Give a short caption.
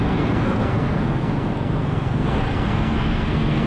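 Steady road noise from a motorcycle riding through city traffic: its engine running, with the noise of surrounding vehicles.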